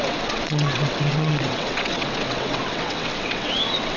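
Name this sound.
outdoor ambience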